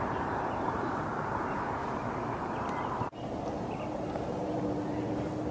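Steady rush of wind and lapping water on the microphone close to a lake's surface. The sound drops out for an instant a little past halfway, then continues weaker under a faint steady hum, with a few faint bird chirps.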